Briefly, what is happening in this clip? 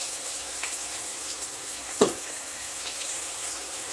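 Oil sizzling steadily in a kadhai as cabbage-batter Manchurian balls deep-fry, with a few sharp pops scattered through.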